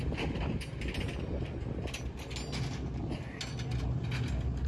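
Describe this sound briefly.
Fishing-boat deck machinery clicking and creaking irregularly over a steady low hum.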